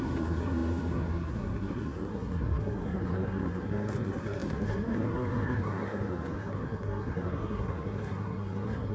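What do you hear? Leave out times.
Steady street traffic noise: a vehicle engine running nearby, its low hum slowly getting quieter, with a few faint clicks.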